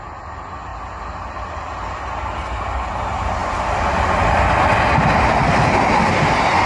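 Diesel multiple unit passenger train approaching and passing at speed. Its rush of wheel and engine noise grows steadily louder to a peak about five seconds in as the carriages go by.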